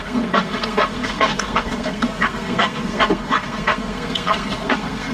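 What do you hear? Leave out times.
Close-miked chewing of sauce-coated enoki mushrooms.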